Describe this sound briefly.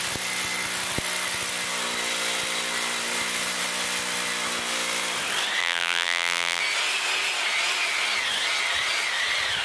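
Corded hammer drill boring a hole into a plastered wall for a TV wall-mount bracket.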